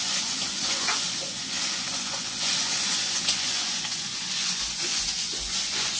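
Food sizzling steadily in a hot steel wok over a gas burner, stirred with a wooden spatula that scrapes the pan now and then.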